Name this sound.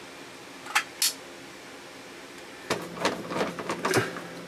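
screwdriver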